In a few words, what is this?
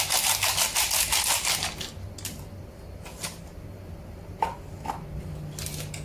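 plastic packet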